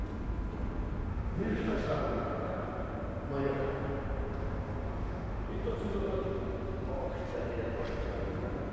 Maribor, station hall - night time
Maribor, Slovenia